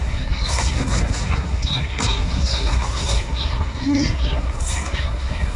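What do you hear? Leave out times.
Scattered bird chirps and calls over a faint steady outdoor background, with a couple of light knocks.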